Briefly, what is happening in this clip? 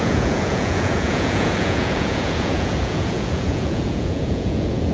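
Ocean surf breaking and washing up a sandy beach: a steady rush that swells and eases as each wave comes in, with wind buffeting the microphone.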